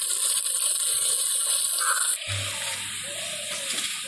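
Onions frying in hot mustard oil in a kadai: a steady sizzling hiss that drops away abruptly a little over two seconds in, leaving a much quieter background.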